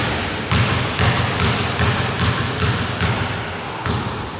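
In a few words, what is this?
basketball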